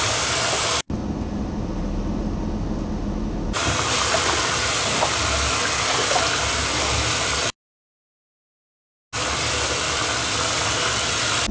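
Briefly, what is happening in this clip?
Kitchen tap running into a sink of sudsy water while greens are swished by hand in the foam: a steady rush of water.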